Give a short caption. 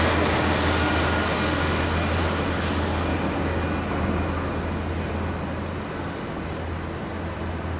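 A road vehicle passes on a city street.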